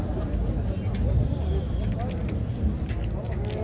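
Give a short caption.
Calves mooing.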